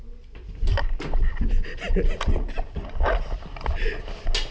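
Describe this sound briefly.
Makeshift swords clashing in a mock sword fight: a run of irregular sharp whacks and clatters mixed with scuffling on the floor.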